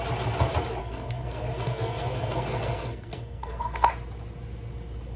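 Electric sewing machine running, stitching fast and steady through the bag fabric, then stopping a little over two and a half seconds in. A short sharp click follows about a second later.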